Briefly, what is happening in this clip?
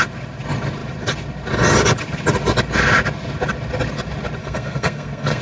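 Edge beveler shaving the edge of a leather strap: faint, short scraping strokes at an irregular pace, each peeling off a curl of leather.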